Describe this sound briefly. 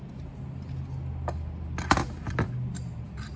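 Brass fittings of a water pressure regulator assembly handled and unscrewed by hand on a workbench: scattered sharp metal clinks and knocks.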